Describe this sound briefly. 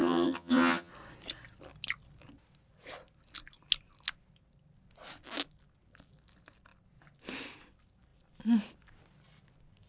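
Close-miked eating of grilled octopus leg: biting and chewing the tentacle meat, with wet smacking and scattered sharp clicks from the mouth.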